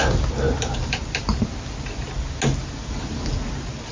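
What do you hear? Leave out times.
Sparse sharp clicks and snips of side cutters cutting zip ties and handling cables on a 3D printer's carriage.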